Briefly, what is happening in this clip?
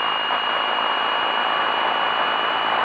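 Mikado Logo 600 SX electric RC helicopter's motor, drivetrain and rotor heard from an onboard camera.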